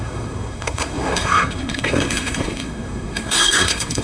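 Mostly quiet, with a few faint rising voice-like sounds in the background, then a short burst of rustling and clicking about three and a half seconds in as the replica title belt and its metal plates are handled.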